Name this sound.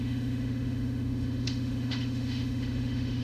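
hum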